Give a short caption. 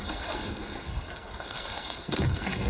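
Wind rumbling on the microphone and choppy water lapping around a kayak.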